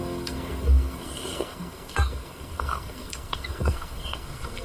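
Scattered sharp clicks and taps of a spoon and dishes handled while vegetables are prepared by hand, with a few small bird chirps near the end.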